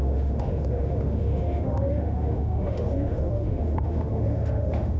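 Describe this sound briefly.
Pickleball paddles striking the hard plastic ball in sharp, scattered pops from the courts, over a steady low rumble and the indistinct voices of players.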